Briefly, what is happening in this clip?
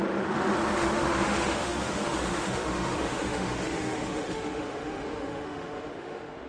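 A pack of NASCAR Cup Series stock cars with V8 engines racing past at full speed.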